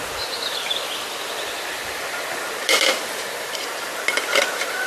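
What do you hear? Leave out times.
Metal clanks and clinks from a large round iron griddle sheet and kettles being handled: scattered sharp knocks.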